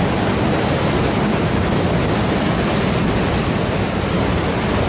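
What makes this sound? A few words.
ocean surf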